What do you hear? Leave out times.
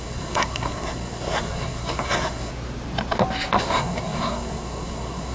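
Handling noises: scattered light clicks.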